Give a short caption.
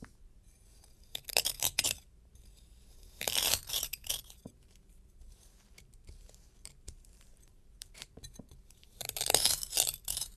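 A knife slicing through kinetic sand heaped on an upturned glass. Each cut is a crisp crunch, with the blade scraping and clinking on the glass.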